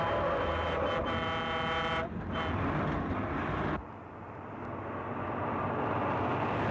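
A truck air horn sounds one long held blast over the running of heavy trucks, an Iveco Turbostar and a Scania 142, stopping about two seconds in. Engine and road noise carries on, drops suddenly about three and a half seconds in, then grows steadily louder towards the end.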